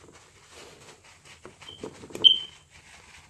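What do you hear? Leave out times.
Crumpled tissue being dabbed and pressed onto a painted canvas, soft rustling and patting that comes and goes, with a few short high chirps.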